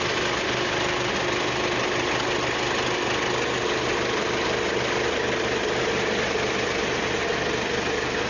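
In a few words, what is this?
car engine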